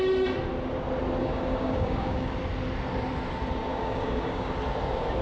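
Touring coaches' air horns honking: a loud multi-tone horn blast cuts off about half a second in, and fainter steady horn tones carry on behind it.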